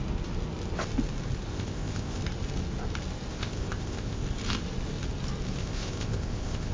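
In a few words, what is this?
sizzling food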